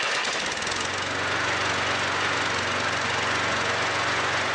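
Briggs & Stratton single-cylinder engine of an electric-start walk-behind lawn mower, fired up on its electric starter just before, running unevenly for about the first second and then steadily. It starts on the key with a freshly replaced battery.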